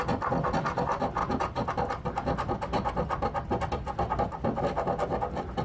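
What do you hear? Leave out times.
A coin scraping the coating off a scratch-off lottery ticket in rapid, continuous back-and-forth strokes.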